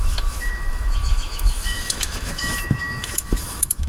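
Ratchet wrench clicking in short runs as it tightens the oil filter cover bolts on an ATV engine, over a steady low rumble.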